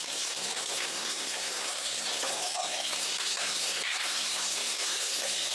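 Fish fillet and melting butter sizzling on a teppanyaki steel griddle: a steady frying hiss with scattered crackles, a little louder past the middle.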